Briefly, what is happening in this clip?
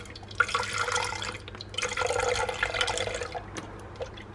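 Liquid egg white poured in spurts into a plastic jug, splashing and gurgling.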